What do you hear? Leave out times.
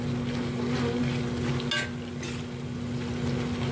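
Metal spoon stirring beef strips and sliced onion in sauce in a metal pan, with a low sizzle, a steady low hum underneath and several clinks of the spoon against the pan.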